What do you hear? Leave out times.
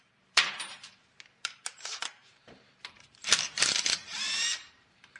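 Cordless power driver run in short bursts, backing bolts out of a power steering pump, with its motor whirring up and down. Metal parts clink on a metal drain tray.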